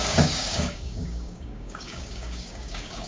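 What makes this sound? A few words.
water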